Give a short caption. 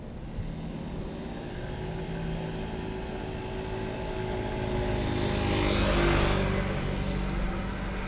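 A motor vehicle passing by on a city street.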